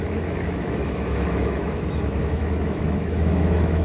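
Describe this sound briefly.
Italian-made automatic swing-gate motors running steadily as the two gate leaves swing shut.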